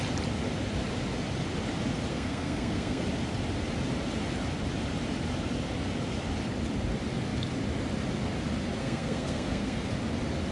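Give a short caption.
Fast-flowing river rushing steadily over rapids, an even roar with no breaks.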